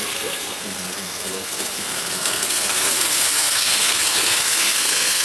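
Vintage 0 gauge tinplate train running past on tinplate track: a steady metallic rattle and clatter of wheels and coaches, growing louder about halfway through as the coaches pass close.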